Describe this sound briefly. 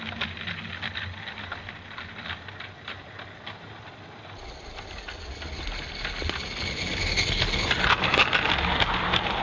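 Live-steam 7/8-inch scale model locomotive, a modified Accucraft Ruby, running with a train of loaded log cars: its steam exhaust and the clicking of its wheels on the track, louder as it draws near and fainter as it moves away.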